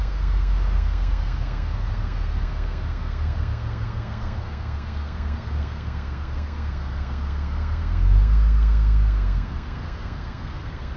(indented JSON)
{
  "title": "Hancock, MD, USA - Sideling Hill Information Center",
  "date": "2012-08-17 17:17:00",
  "description": "Sideling Hill Information Center\nTraveling west on a foggy day",
  "latitude": "39.72",
  "longitude": "-78.28",
  "altitude": "374",
  "timezone": "America/New_York"
}